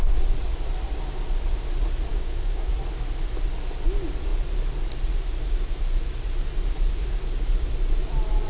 Turmantas, Lithuania, WWI fortification
WWI German fortification. Almost destroyed by time and people. I placed small microphones in dome ventilation hole...just atmosphere from inside.